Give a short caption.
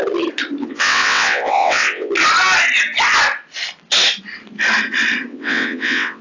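Loud, strained voices of radio drama actors.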